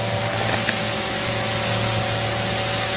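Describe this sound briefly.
Quadcopter drone hovering overhead, its propellers giving a steady whirring hum with a hiss.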